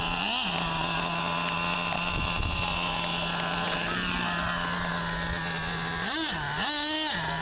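Nitro engine of a Traxxas Revo RC monster truck running at a steady pitch, with a couple of short revs near the start and a quick series of revs rising and falling near the end.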